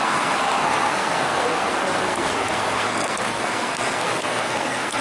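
Steady hiss of wet snow falling on a wet street, with a few faint ticks.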